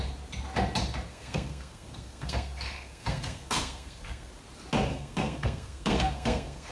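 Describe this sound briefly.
Clear plastic fridge door shelf clicking and knocking against the door's inner liner as it is pushed and angled at its slots without seating. Faint irregular taps and clicks, a dozen or so, scattered throughout.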